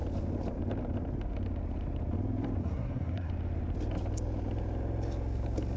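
KTM 1290 Super Adventure R's V-twin engine running steadily as the motorcycle rides along, with a few faint ticks.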